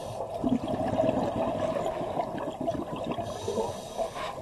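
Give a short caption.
Scuba diver breathing through a regulator underwater.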